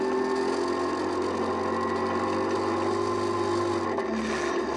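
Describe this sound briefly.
Rally car engine running hard at a steady high pitch, heard inside the cabin over rough gravel road noise.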